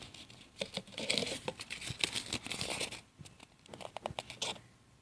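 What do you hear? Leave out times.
Cardboard and paper packaging rustling and crinkling as it is handled in a box.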